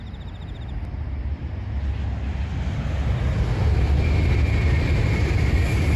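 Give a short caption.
Shinkansen bullet train approaching across a concrete viaduct.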